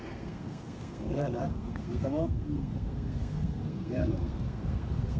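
Wind rumbling on the microphone, with a few short, faraway voice sounds about one and a half, two and a half and four seconds in.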